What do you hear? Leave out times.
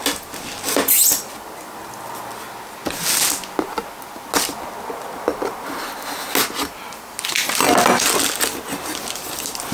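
Unboxing a keyboard: shrink-wrap plastic being cut with a knife, torn and crinkled, and the cardboard box scraped, knocked and opened by hand. The sounds come as irregular rustles and clicks, with a few louder crinkling bursts.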